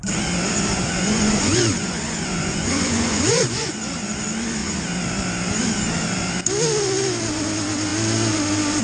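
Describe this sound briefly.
Racing quadcopter's brushless motors and propellers, heard from the onboard camera.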